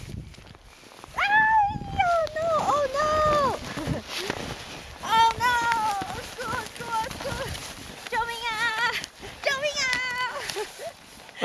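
A young child's high-pitched voice: long, wavering squeals and babble in several bursts, with a short laugh and a 'yeah' near the end.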